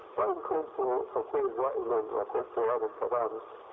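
Speech only: a man talking in an old recording with a thin, telephone-like sound.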